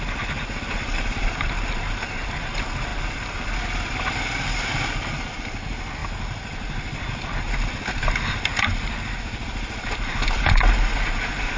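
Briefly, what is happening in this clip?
Kawasaki KLR650 dual-sport motorcycle riding a rough gravel track, heard muffled with rushing noise on the helmet-mounted microphone.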